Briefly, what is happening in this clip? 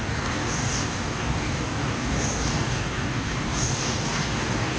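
Outdoor ambience.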